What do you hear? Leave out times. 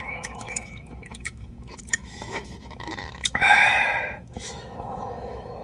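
A person chewing instant ramen noodles close to the microphone.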